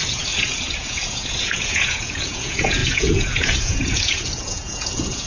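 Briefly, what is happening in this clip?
Garden hose running, its water spraying onto grass and soil in a steady hiss.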